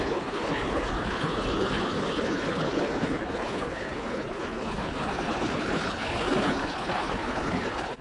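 Waves washing and splashing over seawall boulders, with wind buffeting the microphone. The sound cuts off suddenly near the end.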